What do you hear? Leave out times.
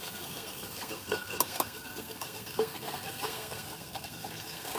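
Metal ladle scraping and knocking against a wok during stir-frying, with a few sharp clinks, over a steady engine-like hum.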